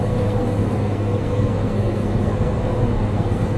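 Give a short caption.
Interior running sound of a JR 189 series electric train, heard in the motor car with its MT54 DC traction motors: a steady low rumble and hum at an even speed, with a few faint clicks.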